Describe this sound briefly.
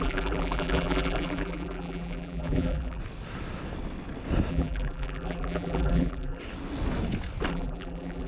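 Focus SAM2 enduro mountain bike descending a dirt trail.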